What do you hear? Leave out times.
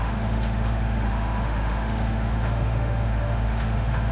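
Doosan 60-7 mini excavator's diesel engine running steadily under hydraulic load as the arm and bucket work, with a few sharp clanks scattered through it.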